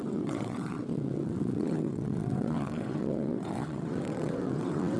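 Enduro dirt bike engines revving, the pitch rising and falling again and again as the throttle is worked on and off.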